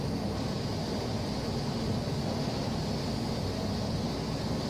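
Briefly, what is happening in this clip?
Spray paint booth's ventilation fans running: a loud, steady rush of air.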